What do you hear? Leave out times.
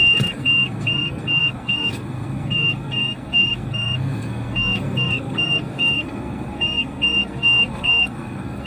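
Car's in-cabin warning chime: one longer high beep.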